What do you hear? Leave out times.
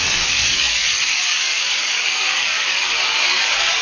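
Model rocket's D12-7 black-powder motor firing: a loud, steady rushing hiss that slowly fades as the rocket climbs away.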